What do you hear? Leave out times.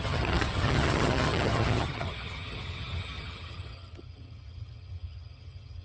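Steady low hum of the inflatable Santa's built-in blower fan.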